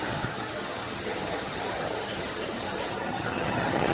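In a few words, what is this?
tattoo machine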